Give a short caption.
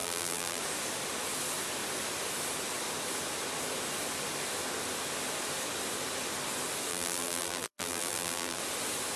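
Kuhlmeyer TBS weld-dressing sanding machine running: a steady, even rushing noise with a low motor hum beneath.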